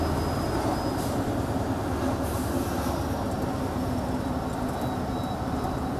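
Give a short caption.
Scania R620's V8 diesel engine running with a loud exhaust drone as the loaded truck drives.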